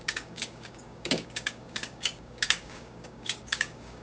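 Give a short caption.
Handheld stapler snapping staples through layers of fabric again and again, basting a cover panel in place.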